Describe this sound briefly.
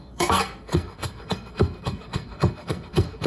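Chef's knife chopping fresh parsley on a plastic cutting board.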